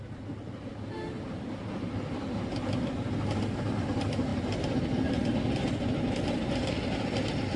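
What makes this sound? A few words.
train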